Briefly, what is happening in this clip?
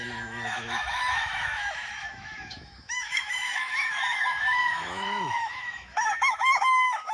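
Several gamefowl roosters crowing one after another, their long crows overlapping.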